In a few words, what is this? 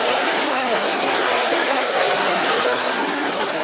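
crowd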